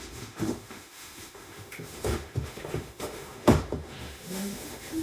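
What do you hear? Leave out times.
Large cardboard shipping box being handled: flaps pulled, bent and folded back, with several sharp knocks and scrapes of the cardboard.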